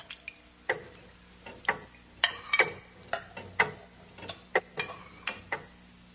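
Pendulum wall clock ticking quietly, about two ticks a second.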